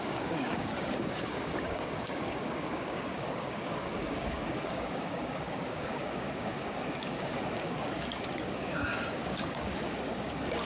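Shallow river running steadily, an even rush of water, with a few brief sharp clicks, one about two and a half seconds in and another about nine and a half seconds in.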